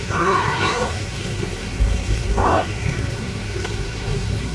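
Small kittens meowing: a longer, wavering mew near the start and a shorter one about halfway through.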